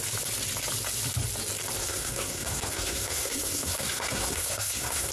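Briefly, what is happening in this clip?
Sea bream fillets frying in butter in a pan: a steady sizzle with frequent small crackles and pops.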